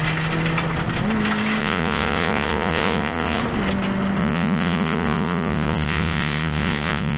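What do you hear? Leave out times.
Rally car engine heard from inside the cockpit, driven hard on a gravel special stage.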